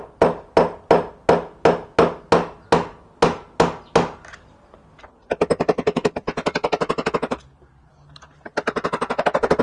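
Hammer blows on a steel drift rod driven down through an old drill press chuck, about three strikes a second for some four seconds, knocking at a rusted arbor taper that stays stuck in the chuck. Then two bursts of rapid rattling clicks and a last single knock near the end.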